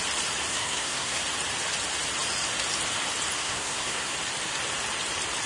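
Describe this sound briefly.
Steady rain falling, an even hiss without thunder.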